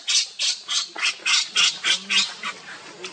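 Baby macaque screaming in a rapid run of short, shrill cries, about three or four a second, that stops abruptly near the end.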